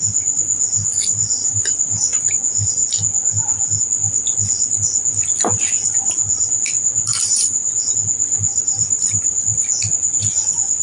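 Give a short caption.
Crickets chirping in a steady, high, rapidly pulsing trill. A few sharp clicks of a spoon against steel dishes come through as someone eats.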